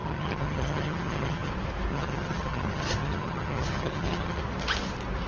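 Close-miked eating of instant yakisoba noodles: noodles slurped from chopsticks and chewed, with short slurps about two and a half, three and a half and four and a half seconds in.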